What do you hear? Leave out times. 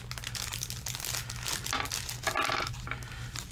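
Foil toy pack being torn open and crinkled by hand.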